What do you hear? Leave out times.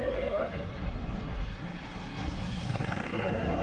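Racing moped's small two-stroke engine under full throttle.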